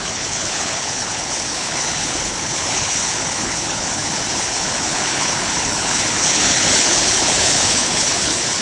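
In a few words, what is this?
ocean surf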